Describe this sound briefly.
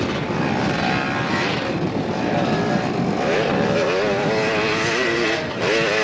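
Dirt bike engines revving hard as the bikes climb a steep dirt hill, the pitch rising and falling with the throttle.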